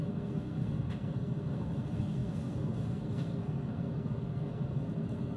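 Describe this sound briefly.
Steady low rumble and hum of background noise.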